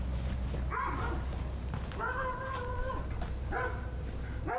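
Dogs barking: four calls about a second apart, the second one drawn out for about a second at a steady pitch. A steady low hum runs underneath.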